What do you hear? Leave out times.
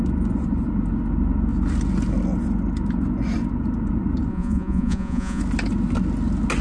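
Steady low rumble of a car idling, heard from inside the cabin.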